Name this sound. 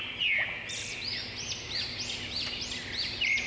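bird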